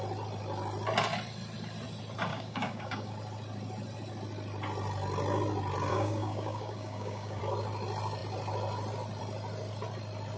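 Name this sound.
backhoe loader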